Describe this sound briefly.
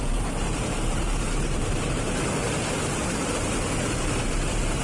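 Steady rush of wind and aircraft engine noise through the open door of a jump plane in flight.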